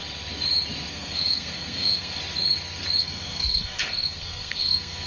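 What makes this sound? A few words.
insect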